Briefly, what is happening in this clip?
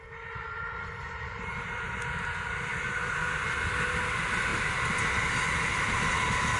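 Amtrak passenger train hauled by an electric locomotive passing at speed.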